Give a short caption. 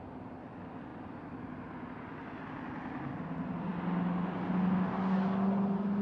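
A motor vehicle approaching and passing close by.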